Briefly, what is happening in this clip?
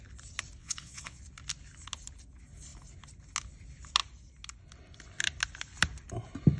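Black vinyl electrical tape being pulled off its roll and wrapped tightly around a wire harness.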